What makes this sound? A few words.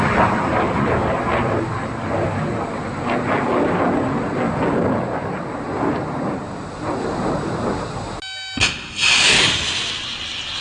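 missile launch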